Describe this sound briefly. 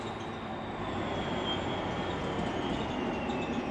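Interior running noise of a Mercedes-Benz Conecto NGT gas-powered city bus in motion, with a thin high whine that glides steadily down in pitch.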